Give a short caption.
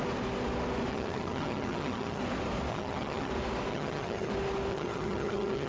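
Renfe class 269 electric locomotive standing at the platform with its auxiliaries and cooling blowers running.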